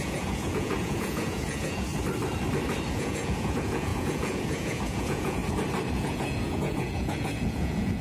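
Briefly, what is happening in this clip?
JR 205 series electric commuter train passing close by at speed: a steady loud rumble, with the wheels clattering over the rails.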